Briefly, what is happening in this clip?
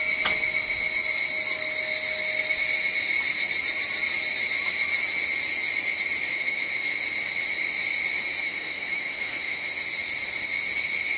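Evening chorus of higurashi cicadas.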